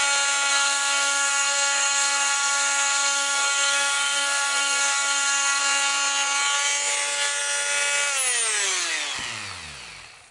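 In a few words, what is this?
sander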